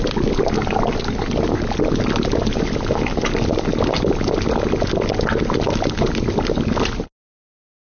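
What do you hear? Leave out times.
Liquid boiling, a dense run of small bubbling pops.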